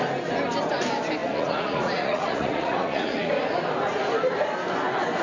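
Many people talking at once: steady crowd chatter in a busy room.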